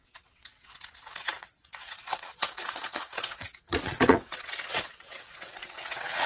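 Plastic packaging crinkling and rustling as a parcel is cut open with scissors and a diamond-painting canvas is pulled out of it, in irregular crackles with a longer, louder rustle near the end.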